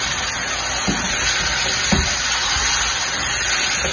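Bacon roux gravy, thinned with chicken stock, sizzling steadily in a cast iron skillet as a wooden spatula stirs it, with a few soft scrapes of the spatula on the pan bottom.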